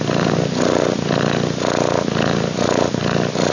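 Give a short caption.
Kitten purring softly and steadily.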